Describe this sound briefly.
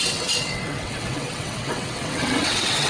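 Sharp metallic knocks.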